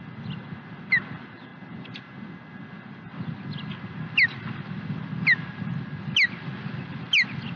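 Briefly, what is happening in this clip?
Osprey calling.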